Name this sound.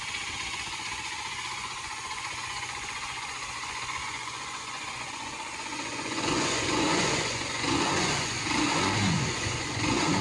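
motorcycle engine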